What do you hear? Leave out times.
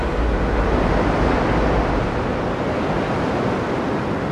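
Small sea waves washing up a sandy beach, the surf swelling and receding several times.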